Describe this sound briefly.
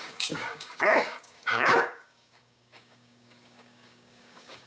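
Young Greater Swiss Mountain Dog barking.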